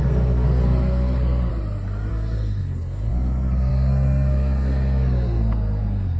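Engine of a compact wheel loader with pallet forks working close by, its pitch dropping about one and a half seconds in, rising again a second later as it revs, and easing off near the end.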